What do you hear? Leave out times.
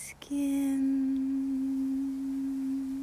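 A woman singing unaccompanied.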